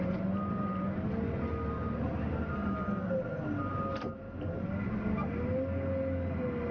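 Cat 950M wheel loader's diesel engine running, heard from inside the cab, with a reverse alarm beeping about once a second. The beeping stops about four seconds in, at a sharp click, and the engine note rises soon after.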